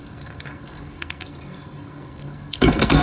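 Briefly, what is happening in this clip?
Iced coffee being made in a plastic tumbler: liquid poured over ice.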